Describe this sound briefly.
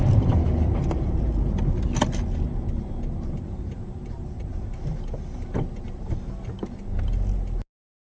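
A car's road and engine rumble heard from inside the cabin, with sharp knocks and clatters.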